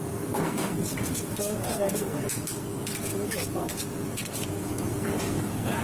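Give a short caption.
A dosa sizzling on a hot flat griddle, with a steel spatula scraping and tapping on the griddle as the filling is mashed and spread over the dosa.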